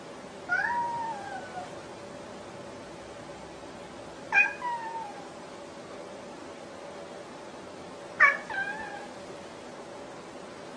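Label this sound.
cat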